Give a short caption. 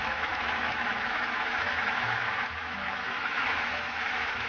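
Red chilli paste and crushed garlic frying in hot oil in a kadai: a loud, steady sizzle as the paste is cooked until its raw smell goes.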